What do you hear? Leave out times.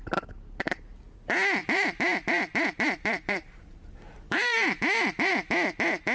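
Duck call blown to imitate a mallard's quacking: a few single quacks.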